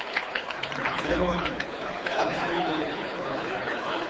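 Crowd chatter at a live reggae concert: many people talking over each other in a large room, on an audience recording.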